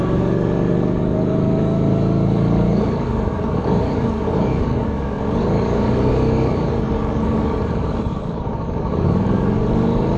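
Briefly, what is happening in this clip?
Harley-Davidson V-twin motorcycle engine running under way, heard from the bike itself. Its pitch rises and falls back several times with the throttle.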